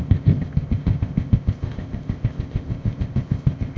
diver doing something like chopping on a small, but loud, rattling boat, construction work near by